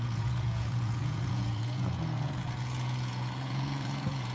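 Engine of a modified compact demolition derby car running at steady, unchanging revs, with a faint knock about four seconds in.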